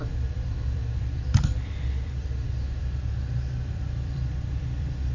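A single sharp computer mouse click about one and a half seconds in, with a fainter tick shortly after the start, over a steady low hum.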